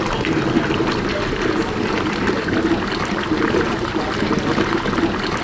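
Water lapping and trickling against boat hulls at a dock, steady throughout with small splashy ticks.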